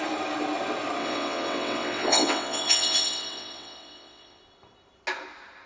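A 7-inch metal-cutting band saw cuts through a square steel tube, its blade running steadily for about two seconds. As the cut finishes there are two metallic clanks with a high ringing, a second or so apart, and the saw's running noise fades away. About five seconds in comes a single sharp metal knock as the workpiece is handled.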